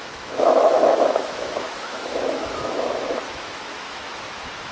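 Muffled, echoing stadium public-address sound in two short stretches, about half a second in and again around two and a half seconds in, over a steady background hiss.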